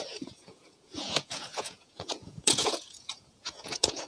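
Black duct tape being pulled off the roll, with quiet crackling rips and clicks, then a strip cut with scissors near the end.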